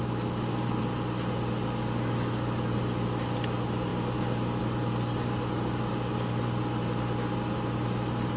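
Steady low hum over a constant hiss, like an appliance or fan running, with a couple of faint ticks.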